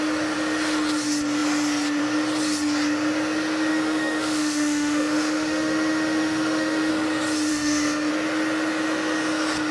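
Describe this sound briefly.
Vacuum running steadily through a hose with a nozzle worked over car floor carpet.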